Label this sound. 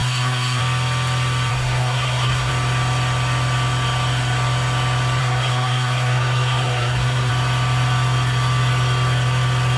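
milling machine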